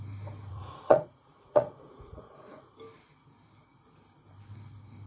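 Hands mixing shredded kunafa dough soaked in melted ghee in a glass bowl: soft rustling with two sharp knocks against the bowl about a second and just under two seconds in, and a fainter one near the end. A low steady hum sits underneath.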